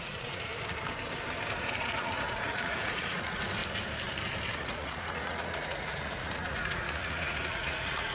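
A 1/76-scale (OO gauge) model London tram running along the layout track: a steady small-motor whir and rumble with scattered light clicks.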